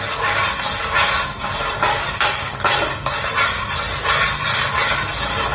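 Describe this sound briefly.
Metal spoon stirring a hot coconut-milk mixture in an aluminium pot, with irregular scrapes and clicks as it knocks against the sides and bottom. Beneath it is a steady low rumble from the gas burner heating the pot.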